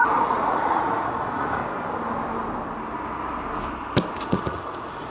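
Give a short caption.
A quiet, steady car hum with a few sharp clicks.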